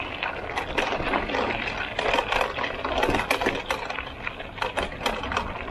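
Bicycle tyres rolling over a gravel and dirt path: a dense, irregular crunching and crackling of small stones.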